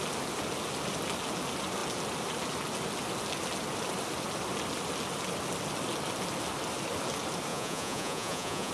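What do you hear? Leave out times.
Steady rain falling: an even hiss of countless drops that holds at one level throughout.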